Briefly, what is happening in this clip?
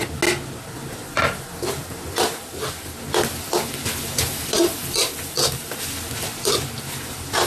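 Wooden spatula stirring ground pork lung and diced vegetables in a metal wok.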